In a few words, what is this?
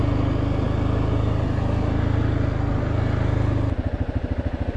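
ATV engine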